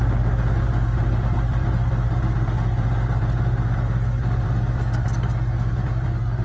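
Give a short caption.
Small Komatsu crawler bulldozer's diesel engine running steadily while it pushes soil and rock.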